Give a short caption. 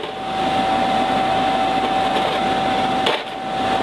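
Steady drone of the waste-oil burner's electric air blower, a constant whine over a rushing noise. It breaks off briefly several times, and a few faint clicks sound over it.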